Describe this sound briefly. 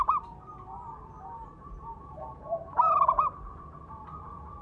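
Zebra dove cooing.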